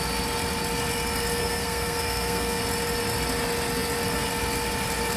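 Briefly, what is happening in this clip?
AirDog II-4G DF-165 fuel lift pump's brushed DC electric motor running with a steady, even-pitched hum. Underneath it is a low rumble of road noise.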